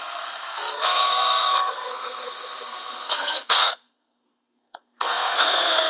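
Power drill boring into a thin plastic grille letter held in the hand, worked in trigger bursts: a brief blip, a run of about four seconds that gets louder for a moment partway, then after a short pause another run near the end.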